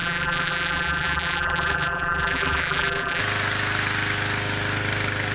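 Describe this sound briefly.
Hot-air balloon inflator fan with a petrol engine running steadily, blowing cold air into the balloon envelope.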